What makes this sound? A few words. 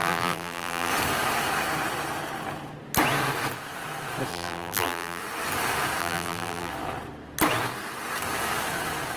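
starter motor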